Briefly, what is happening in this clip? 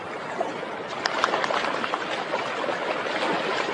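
Shallow river water rushing over rocks, with louder splashing at times as a dog wades and paws through it.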